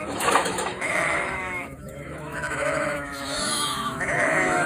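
A flock of ewes and lambs bleating, with many calls at different pitches overlapping without a break.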